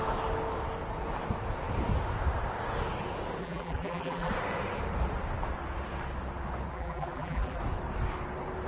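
Low rumble of wind and movement on the microphone while travelling along a dirt trail, with a steady hum that comes and goes: once near the start, and again from about two-thirds of the way in.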